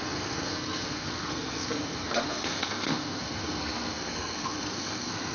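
Glass lid with a steel knob set onto a stainless steel pan: a few sharp clinks over about a second, the last the loudest. Under them runs a steady hiss.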